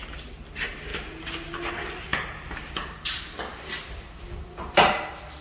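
Footsteps and handling knocks on a bare tiled floor: irregular clicks and taps, with one louder knock about five seconds in.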